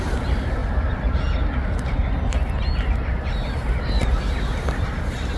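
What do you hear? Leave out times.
A large flock of waterbirds on a lake calling, with many short, high calls overlapping throughout, over a steady low rumble.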